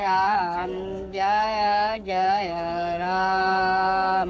Ram Jhula, ROAD, Rishikesh, Uttarakhand, Inde - Rishikesh - Naga Sadu
Rishikesh - Naga Sadu
13 June 2008, 17:00